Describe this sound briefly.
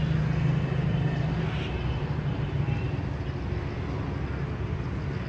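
Steady low outdoor rumble of background traffic.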